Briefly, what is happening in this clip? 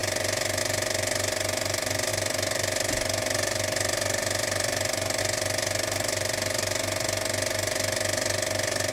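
A steady mechanical running sound with a fast, even clatter, unchanged in level and pace throughout.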